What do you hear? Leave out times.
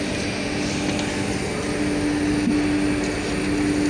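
Steady mechanical hum of the Kochi Water Metro electric boat's machinery, with a constant low drone.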